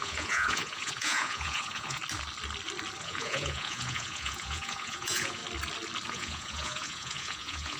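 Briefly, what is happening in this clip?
Chicken caldereta simmering in a pan, a steady bubbling hiss of the sauce as the dish nears done.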